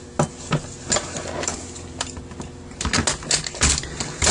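Metal parts of a disassembled Rochester Quadrajet carburetor clicking and knocking as they are handled while the throttle body is worked loose from the main body. A few scattered clicks are followed, about three seconds in, by a quicker run of louder knocks.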